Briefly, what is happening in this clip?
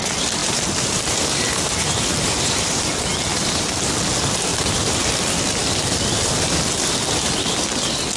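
Outdoor nature ambience.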